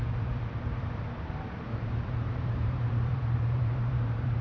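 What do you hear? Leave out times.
Vintage electric streetcar running slowly around a tight loop of track.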